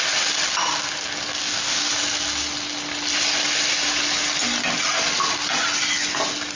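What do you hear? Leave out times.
Water poured into a hot pan of ghee-roasted vermicelli, setting off a sudden loud sizzle that slowly dies down as the vermicelli is stirred with a steel ladle.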